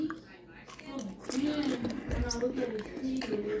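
A person's voice, quiet and low, with a few faint clicks, the clearest about one and a half seconds in and again near the end.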